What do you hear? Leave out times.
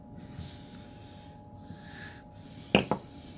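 Paracord rasping and sliding as it is pulled through and tightened around a metal chain bracelet, with a few sharp clicks.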